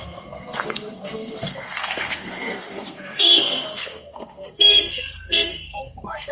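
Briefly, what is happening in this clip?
A vehicle horn giving three short toots.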